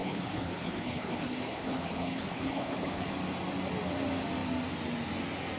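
Loaded truck's diesel engine working slowly uphill, a low wavering drone, over a steady hiss of rain on the wet road.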